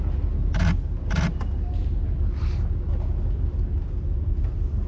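Steady low background rumble, with two short sharp sounds about a second in.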